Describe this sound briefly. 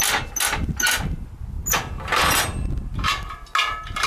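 Metal clanks and clicks as wheel straps are pulled over truck tires and hooked onto the perforated steel decks of a car-hauler trailer.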